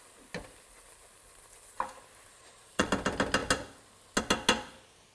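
Stew vegetables sizzling faintly in a stainless steel stockpot as a wooden spoon scrapes the browned bits off the bottom. Two quick runs of sharp knocks, the spoon against the pot, are the loudest part, about three seconds in and again just after four.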